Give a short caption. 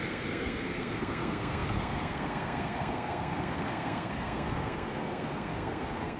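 River water rushing over a rock shelf and through small rapids, a steady, even rush.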